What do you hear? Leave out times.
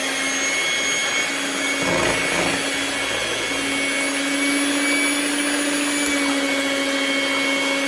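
Electric hand mixer running steadily with a motor whine, beating instant pudding mix and milk in a stainless bowl.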